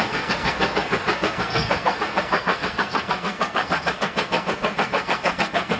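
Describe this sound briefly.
GWR 5101-class 2-6-2 prairie tank locomotive No. 4160 working a passenger train under steam: a rapid, even run of chimney exhaust beats with the clatter of wheels on rail joints.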